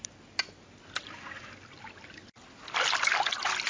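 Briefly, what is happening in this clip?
Water trickling and splashing in short, irregular bursts, faint.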